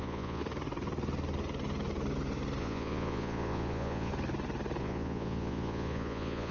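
Light helicopter running on the ground at close range, its main rotor turning with a loud, steady, rapid beat of the blades.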